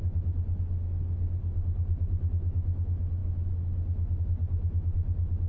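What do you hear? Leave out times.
Steady low-pitched binaural-beat tone, around 100 Hz, meant to pulse at the 7.83 Hz Schumann resonance. Beneath it is a faint wash of noise.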